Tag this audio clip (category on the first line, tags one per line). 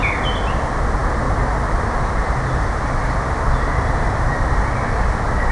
Soundscapes > Nature
nature
meadow
raspberry-pi
alice-holt-forest
natural-soundscape
phenological-recording
soundscape
field-recording